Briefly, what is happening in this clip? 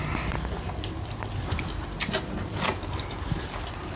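Eating sounds: wet squishing and chewing as rice and curry are mixed by hand and eaten.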